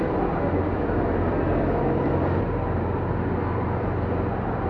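Ice rink ambience: a steady low hum and rumble, with a haze of noise from the arena.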